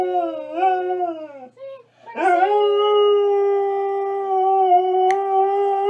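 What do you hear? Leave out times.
Dog howling.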